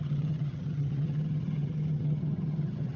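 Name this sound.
motorcycle engine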